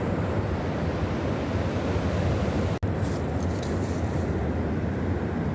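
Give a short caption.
Steady low rumble of beach wind on the microphone mixed with surf.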